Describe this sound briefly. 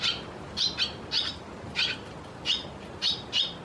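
Barn swallow fledglings calling.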